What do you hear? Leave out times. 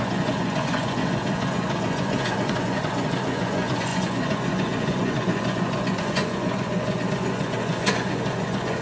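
Electric meat slicer (CCONLY RED MS02 with a 4.5 mm blade set) running steadily while slicing flank steak into strips, with scattered light clicks and knocks.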